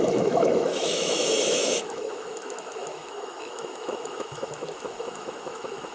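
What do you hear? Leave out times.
Scuba diver breathing through a regulator underwater.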